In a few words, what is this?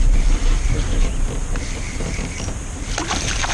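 fish splash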